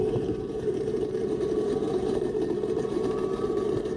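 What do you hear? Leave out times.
TigerShark PM1612 robotic pool cleaner running on the pool floor.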